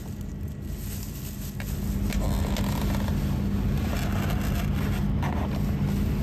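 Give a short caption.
Steady low hum and rumble inside an E6-series Akita Shinkansen carriage.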